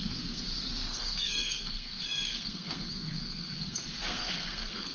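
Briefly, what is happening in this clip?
Woodland ambience: a steady high insect drone.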